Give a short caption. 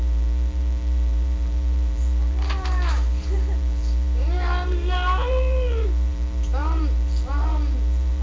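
Loud steady electrical mains hum.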